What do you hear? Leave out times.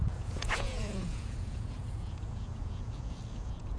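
Wind rumbling on the microphone.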